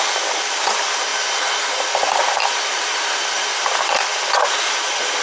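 Scattered light clicks and knocks from hands handling wires and small hardware at a terminal block, over a steady faint hiss.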